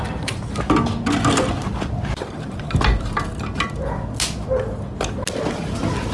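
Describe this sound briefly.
Sticks of firewood knocking and clattering against a small metal barrel stove as the fire is laid and lit: scattered sharp knocks several times over.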